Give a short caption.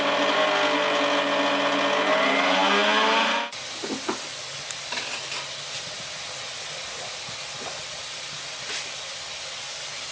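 Electric mixer grinder (mixie) running with its stainless-steel jar, grinding roasted coconut-spice paste with a little added water.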